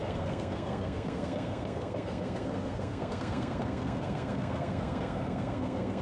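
A train running on rails: a steady rumble with the clatter of wheels over the track.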